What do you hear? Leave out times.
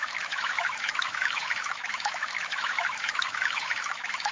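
Gentle flowing water, trickling steadily and evenly with small splashes and burbles.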